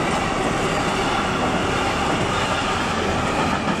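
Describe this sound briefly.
Container freight train's wagons rolling past close by: a steady loud rumble and clatter of steel wheels on the rails.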